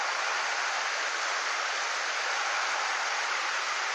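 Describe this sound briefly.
Shallow mountain stream running over rocks: a steady rush of water.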